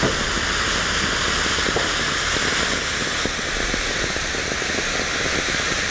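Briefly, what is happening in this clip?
Large Lonestar firework fountain with coloured stars burning, a steady, loud rushing hiss of spraying sparks.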